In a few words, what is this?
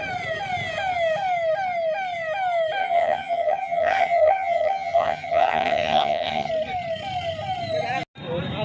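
siren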